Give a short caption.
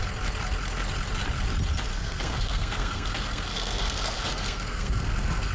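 A truck running as it is driven: a steady engine drone over an uneven low rumble of road and wind noise.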